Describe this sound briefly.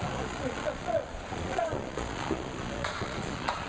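Candlepin bowling alley in play: balls rolling down wooden lanes and pins clattering.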